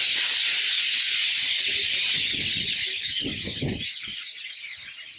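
Dense chatter of many birds, likely a dusk roosting flock in the trees, loud and fading over the last couple of seconds, with a few low thumps about three and a half seconds in.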